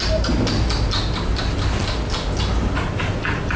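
A quick, even run of short smacking clicks, about four a second: lips smacking, as in kissing sounds or a macaque's lip-smacking while grooming.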